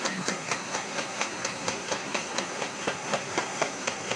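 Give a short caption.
Truck-mounted knuckle-boom crane running as it lifts a load.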